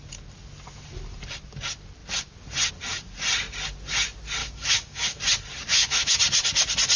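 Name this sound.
paintbrush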